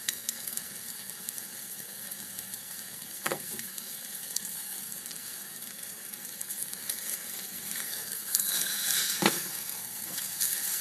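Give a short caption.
Scrambled eggs sizzling in a frying pan.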